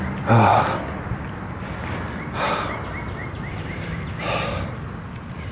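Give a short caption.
A person breathing hard while pushing through brush.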